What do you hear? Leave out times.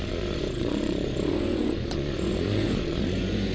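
Dirt bike engine revving up and down hard as the bike pushes through a river crossing, with water splashing around the front wheel.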